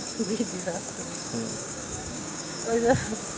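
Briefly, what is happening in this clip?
Crickets chirping in a steady, high-pitched pulsing trill that never stops, with a few short snatches of quiet talk underneath.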